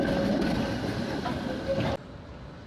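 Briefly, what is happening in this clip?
Tram passing close by: a steady high whine, with the wheels clicking over the rails.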